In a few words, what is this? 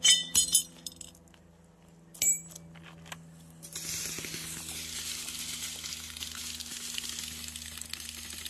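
hot metal quenching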